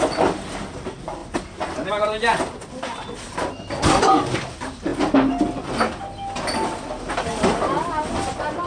En la bodega de reciclaje de Mompox, una máquina compacta el material que traen reciclados del pueblo y de poblaciones cercanas.